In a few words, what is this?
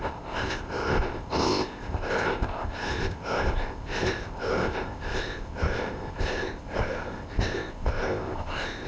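breathing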